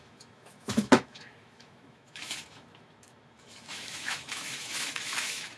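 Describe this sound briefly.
Nylon drawstring bag rustling as it is handled and moved, with a few sharp knocks.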